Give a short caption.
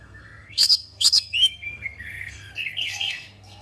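Orange-headed thrush (anis merah) singing.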